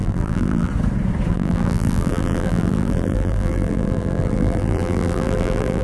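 Motorcycle engine running while riding, heard over the rider's own handlebars. Its pitch climbs steadily from about halfway through, then dips briefly near the end.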